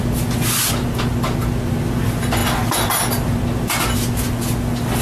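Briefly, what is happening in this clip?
Scattered clicks, knocks and metal clinks of small tools and parts being handled.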